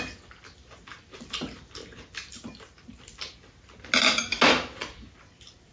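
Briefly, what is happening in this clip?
Chopsticks and spoons clinking and scraping against ceramic bowls and a metal pan during a meal: scattered light knocks and clicks.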